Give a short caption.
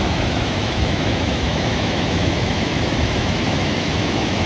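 Steady rush of a tall waterfall pouring down a rock face, heard close.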